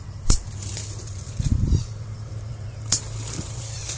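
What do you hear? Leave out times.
Hand pruning shears snipping small durian branches: about half a dozen sharp snips spread out over the stretch, with leafy branches rustling as they are handled and pulled away between cuts.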